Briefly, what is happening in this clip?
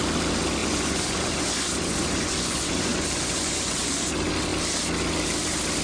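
Pressure washer's engine running steadily under load, with the hiss of water jets from a surface cleaner being pushed across a concrete driveway.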